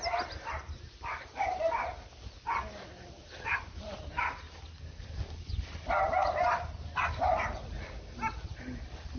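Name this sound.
dog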